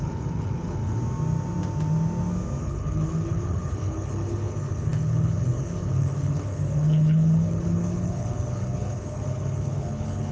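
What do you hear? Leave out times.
Z 20500-series (Z2N) double-deck electric multiple unit under way: its traction motors whine in several tones that climb slowly in pitch as the train gathers speed, over a loud low running rumble.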